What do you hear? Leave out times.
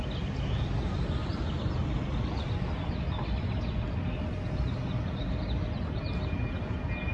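Small birds chirping over a steady low rumble of outdoor street noise.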